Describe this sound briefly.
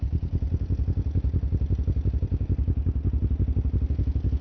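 Kawasaki Ninja 500R's parallel-twin engine with a Delkevic Mini 8 slip-on muffler, running steadily as the bike is ridden at low speed through a cone weave and tight circles.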